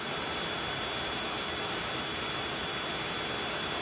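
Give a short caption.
Steady industrial machine noise of a running plastic blown film extrusion line.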